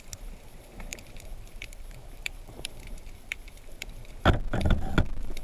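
Underwater ambience picked up by a camera in its waterproof housing: a low murmur with faint, scattered clicks. Near the end come a few loud knocks with a short rush of noise, lasting about a second.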